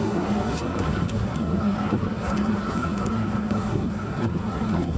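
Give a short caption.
Steady road and tyre noise inside the cabin of a 2011 VW Tiguan SEL 4Motion cruising at highway speed, a low even drone, with a few faint light ticks.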